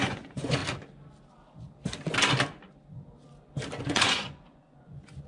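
Scrap computer circuit boards clattering and scraping against one another as gloved hands dig through them in a cardboard box, in about four bursts, with a few small clicks near the end.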